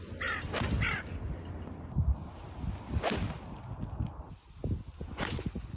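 Three golf shots, each a single sharp crack of an iron striking the ball off the turf: one about half a second in, one midway, and one near the end.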